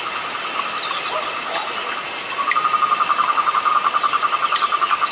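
An animal trill: a rapid, evenly pulsing call that starts about halfway through and carries on. Under it runs a faint steady high tone, with scattered short chirps and ticks.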